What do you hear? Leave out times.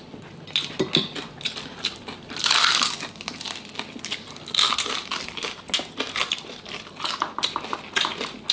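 Crispy deep-fried pork knuckle (crispy pata) crackling and crunching as the skin is torn apart by hand and chewed: a steady run of sharp crackles.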